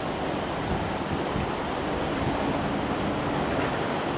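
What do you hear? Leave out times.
Fast-flowing river water rushing steadily where it breaks into white water.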